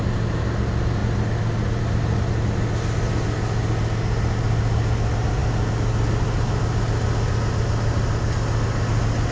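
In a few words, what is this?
freight train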